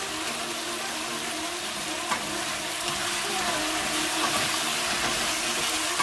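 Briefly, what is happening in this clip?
Sauce-glazed chicken wings sizzling in a pan as the sauce reduces: a steady frying hiss, with a couple of light clicks.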